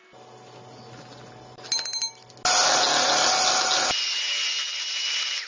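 Electric hand mixer whipping double cream in a glass bowl. A short metallic clink comes about one and a half seconds in. Then the beaters run with a loud whir for about three seconds, change in pitch partway and cut off near the end.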